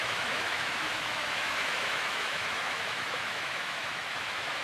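A dense school of young hybrid magur catfish splashing and churning at the pond surface as they feed, a steady, even hiss of countless small splashes.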